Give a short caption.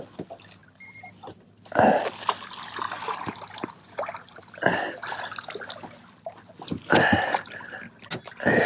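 Irregular splashes and drips of water, several in a row, as a small conger eel wriggles on the line beside the boat.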